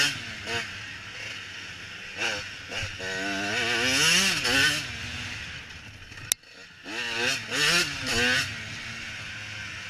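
Dirt bike engine heard from the rider's helmet, revving up and easing off over and over as it accelerates and shifts along the trail. About six and a half seconds in there is a sharp click and the engine note drops out for a moment before it picks up again.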